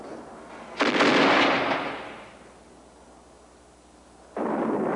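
Gunfire: a loud shot about a second in that rumbles away over about a second and a half, then another sudden shot near the end.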